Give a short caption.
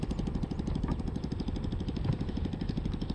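Hangkai 12 hp outboard motor running steadily, a continuous fast even pulsing engine note with a few faint clicks over it.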